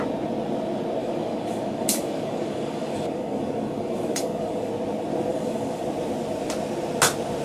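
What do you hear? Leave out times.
Hammer blows on a hot steel bar resting on a steel swage block.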